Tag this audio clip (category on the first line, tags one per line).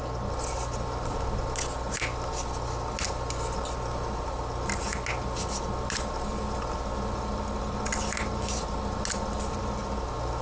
Sound effects > Objects / House appliances
Blue-brand
Blue-Snowball
close
foley
open
permanent-marker
top